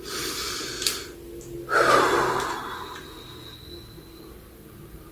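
A person's breath in an otherwise near-silent room: one soft exhale, like a sigh, about one and a half seconds in, fading over most of a second.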